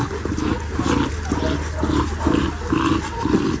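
Puppies play-growling in a run of short, rough growls, two or three a second.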